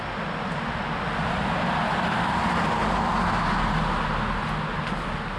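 A car drives past on the street. Its engine and tyre noise swells to a peak about two and a half seconds in and then fades, over a steady city traffic hum.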